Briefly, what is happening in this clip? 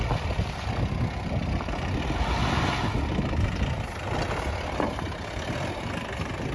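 Mahindra Bolero 4x4's diesel engine running at low speed as the SUV crawls over loose river stones and boulders, with occasional knocks as the tyres climb over rocks.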